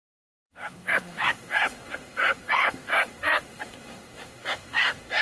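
Newborn Yorkshire Terrier puppies squeaking and whimpering: a string of short, high, rising-and-falling cries at about three a second, starting about half a second in, with a short pause midway. A single sharp knock comes near the end.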